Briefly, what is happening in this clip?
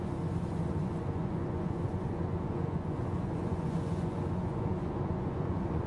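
Steady drone of a ship's engine: an even low hum made of several held tones, with a hiss of wind and water over it.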